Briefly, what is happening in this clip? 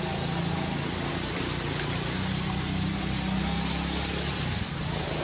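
Steady low hum of a running engine.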